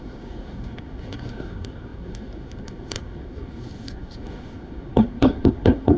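A few faint clicks over a quiet room, then near the end a quick run of about six sharp knocks on the tabletop, about four a second.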